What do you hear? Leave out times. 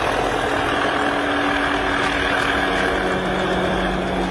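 Heavy vehicle engines running slowly with steady road noise and a low engine hum.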